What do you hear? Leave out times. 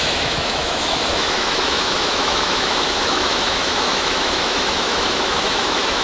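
Shallow creek water running over a small log-and-brush jam, a steady even hiss.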